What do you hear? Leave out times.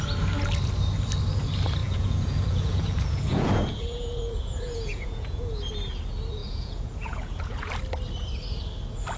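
Birds calling and chirping around the water over a low outdoor rumble.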